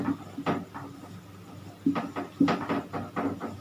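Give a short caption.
Marker pen writing on a whiteboard.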